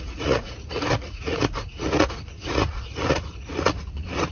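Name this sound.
ice chewing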